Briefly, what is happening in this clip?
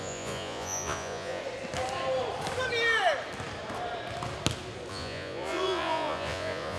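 A basketball being dribbled and bouncing on a hardwood gym floor, a scatter of sharp knocks, with short high squeaks of sneakers on the hardwood coming in clusters.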